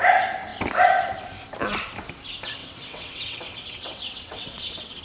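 Dog barking: two loud barks about a second apart, then a fainter third one.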